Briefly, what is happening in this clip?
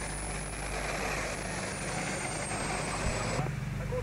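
Heavy military vehicles driving on a dirt track, seen one after another: an articulated tracked carrier, a six-wheeled cross-country truck and a Bandkanon 1 tracked self-propelled gun. A steady mix of engine and running noise.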